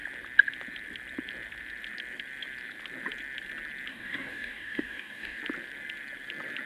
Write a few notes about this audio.
Hydrophone in the water near the shore of Sartai lake. In the begining it even catches the sound of some grass cutter machine nearby....